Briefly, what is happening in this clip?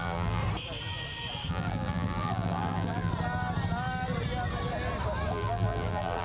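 Motorcycle engines running in a slow, crowded procession, under many people shouting over one another.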